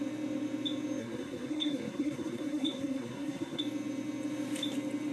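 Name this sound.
therapy laser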